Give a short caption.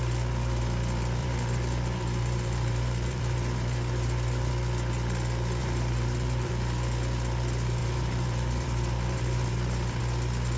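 Boat motor running steadily at an unchanging speed, a constant low drone.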